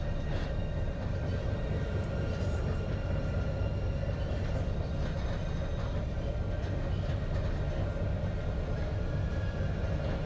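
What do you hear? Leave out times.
Alstom Citadis low-floor tram running between stops, heard from on board: a steady low rumble of wheels and running gear on the rails, with faint steady whining tones above it.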